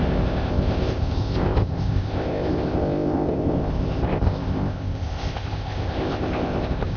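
Wind rushing over the microphone of a moving snowboarder, mixed with the hiss and scrape of a snowboard riding over packed snow; the noise is loud and steady, easing briefly twice.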